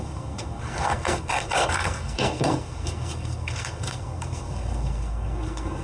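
Scissors cutting white cardstock, with paper rustling: a run of short cuts starting about a second in, the loudest two snips close together near the middle.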